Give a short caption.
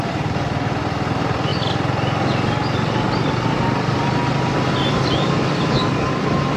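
Yamaha MT-15's single-cylinder engine running at a steady cruise, heard from the rider's position with road and wind noise.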